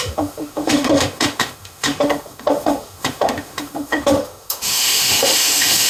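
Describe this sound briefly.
A run of sharp knocks and clatter of kitchenware.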